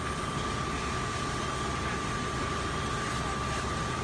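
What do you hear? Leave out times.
Fire truck's heavy engine idling steadily.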